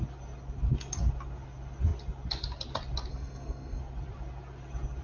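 Brief typing on a computer keyboard: a couple of clicks about half a second in, then a quick run of about five clicks around two and a half seconds in, with a few low dull thumps.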